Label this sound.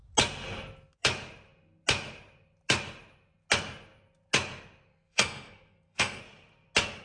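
hammer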